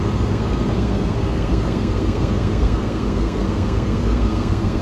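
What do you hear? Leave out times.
Steady noise of a New York City subway train, a low rumble and hiss with a faint hum, unchanging and without breaks.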